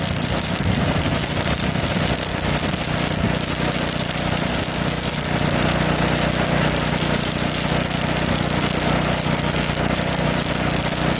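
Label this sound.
welding arc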